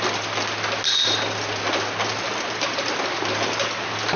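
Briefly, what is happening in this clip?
A steady crackling hiss.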